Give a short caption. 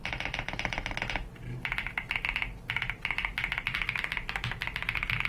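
Fast typing on a mechanical keyboard fitted with Sarokeys Strawberry Wine linear switches: a dense stream of keystroke clacks in runs, broken by several brief pauses.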